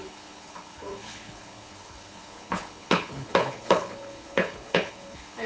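A run of about six sharp clicks and knocks, starting about two and a half seconds in and lasting two seconds: a plastic spray-bottle cap working against the bridge pins of an acoustic guitar to pry them out.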